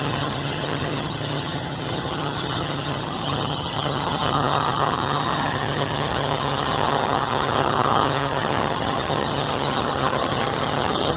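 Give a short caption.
Steady road traffic noise from a busy highway, with vehicles running past.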